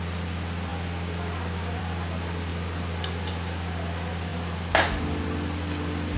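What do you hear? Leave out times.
Metal slotted spoon clinking against a pan and scraping through thick coconut and sugar-syrup mixture as it is stirred.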